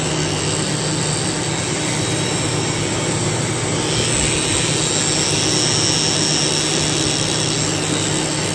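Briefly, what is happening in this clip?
Tattoo machine running steadily: a constant hum with hiss throughout.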